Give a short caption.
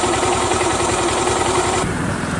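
Street traffic.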